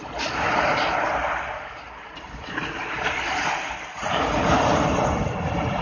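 Sea waves breaking and washing up a sandy beach, the surf swelling twice.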